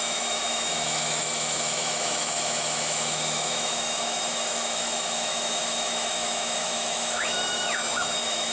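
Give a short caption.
X2 mini mill with a scratch-built servo-driven 4th axis turning an aluminum part with a carbide insert.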